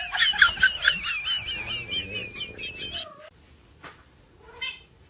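A high, wavering animal cry lasting about three seconds, then stopping, followed by a few faint clicks.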